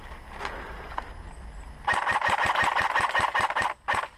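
Airsoft electric rifles firing on full auto: a fast, even rattle of about ten shots a second that starts about two seconds in, breaks off briefly near the end and resumes.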